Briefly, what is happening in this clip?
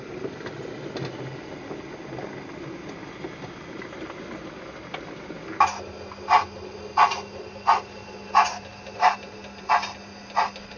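O gauge model diesel shunter and its wagons rolling along the track with a steady low rumble.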